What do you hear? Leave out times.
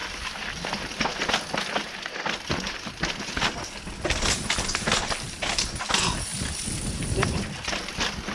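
Full-suspension mountain bike riding down a rocky dirt trail: a low wind rumble on the helmet-mounted microphone under the tyres rolling over dirt and rock.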